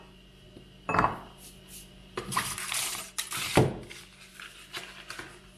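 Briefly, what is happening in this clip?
A chocolate bar being unwrapped and broken into squares that drop into a ceramic bowl.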